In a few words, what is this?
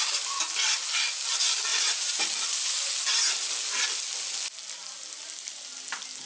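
frying food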